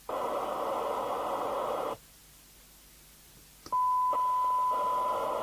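Mustang 3000 FM CB radio's loudspeaker cutting in and out as its squelch opens and closes on the threshold of a test signal. First comes a band of hiss for about two seconds, then after a gap a steady test tone with hiss for about two seconds; each stops abruptly.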